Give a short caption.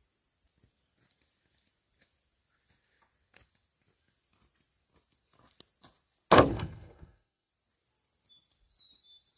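Steady high insect chirring, broken by two loud, sharp knocks.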